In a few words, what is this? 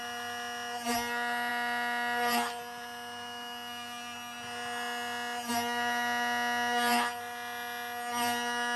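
blender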